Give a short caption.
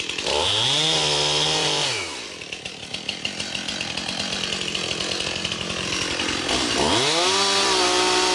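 Gas chainsaw hinge-cutting small trees.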